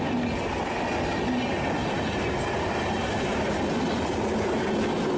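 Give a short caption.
An express train's passenger coaches rolling past at speed: a loud, steady rumble of wheels on the rails with clickety-clack.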